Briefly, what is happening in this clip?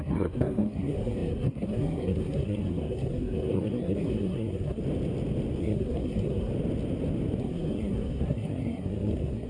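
Steady loud rush of wind on the microphone of a camera riding on a bicycle coasting fast downhill.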